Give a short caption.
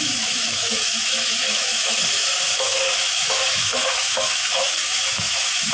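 Chopped onion sizzling in hot oil in a nonstick pan, with a wooden spatula stirring it and ticking against the pan.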